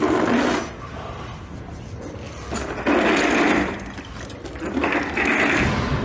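Three sweeping strokes of a long-handled broom across a hard, polished floor, each a swish lasting about a second.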